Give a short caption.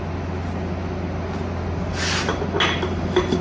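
Light metallic clicks and short scrapes as a piston ring is handled and pushed into a big-block Chevy cylinder bore to check its gap.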